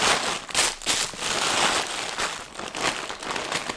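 Thin clear plastic bag crinkling and rustling as it is handled, in an uneven run of crackles.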